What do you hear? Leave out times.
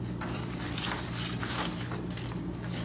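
Soft rustling of a sheet of scratch paper as it is handled and sliced against a fixed-blade knife's edge to test its sharpness.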